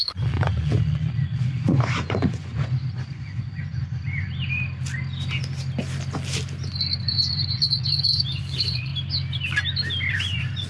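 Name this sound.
birds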